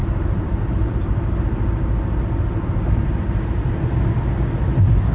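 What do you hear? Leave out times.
Steady road and engine noise inside a car cruising at freeway speed, a low rumble with a faint steady hum.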